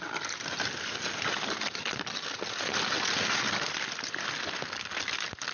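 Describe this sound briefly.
Dry leaves and grass stalks rustling and crackling as hands push through a dense clump of vegetation.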